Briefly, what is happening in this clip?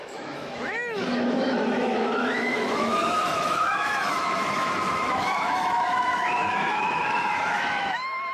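Riders on the Expedition Everest roller coaster screaming and yelling in long rising and falling cries over a steady rush of wind and the running coaster train.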